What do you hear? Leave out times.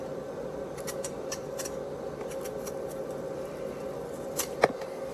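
Handheld potato peeler scraping peel off a raw potato in irregular strokes, with a few sharp clicks, over a faint steady hum.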